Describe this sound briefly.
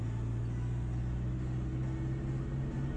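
Fendt tractor's diesel engine running steadily, heard from inside the cab while driving.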